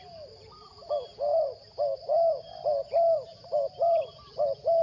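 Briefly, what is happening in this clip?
Spotted doves cooing.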